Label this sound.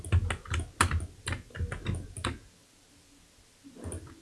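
keyboard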